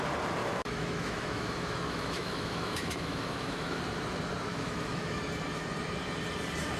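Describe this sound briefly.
Steady mechanical noise, dense and unbroken.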